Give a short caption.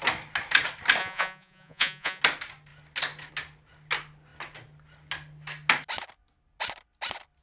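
Airsoft rifle fired shot after shot in sharp cracks.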